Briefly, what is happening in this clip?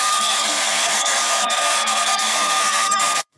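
Handheld hair dryer switched on.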